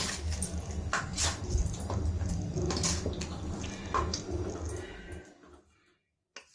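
A metal serving spoon ladling chicken pieces in thick gravy onto rice in a kadai: wet plops of the chicken and gravy, with several sharp clinks of the spoon against the metal pans. A low hum runs under it and cuts off near the end.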